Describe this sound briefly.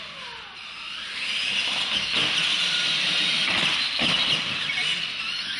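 Electric R/C monster trucks racing, their motors and gears whining and rising and falling in pitch.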